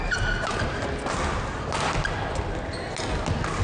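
Badminton rally: rackets hitting the shuttlecock three times, about a second and a quarter apart, with shoes squeaking briefly on the court floor between strokes.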